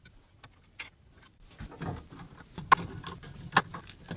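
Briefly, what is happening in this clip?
Hands working on a WorkBee CNC's aluminium extrusion frame and lead-screw parts: faint, sparse metal clicks and taps.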